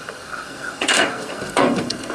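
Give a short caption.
A few sharp clunks and knocks from hands working at an old riding lawn mower's hood and engine area.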